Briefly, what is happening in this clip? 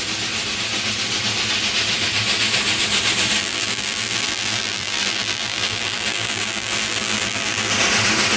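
Southern Railway 2-8-0 steam locomotive #401 approaching and passing close by under steam: rhythmic exhaust beats over hissing steam, with clanks and clacks from the running gear and wheels as it goes past.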